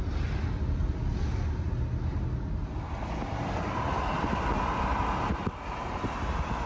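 Car driving on the road: a steady low rumble of engine and road noise.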